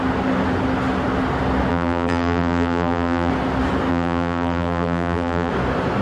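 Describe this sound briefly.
Steady rushing noise with a low, even hum, from a running fan.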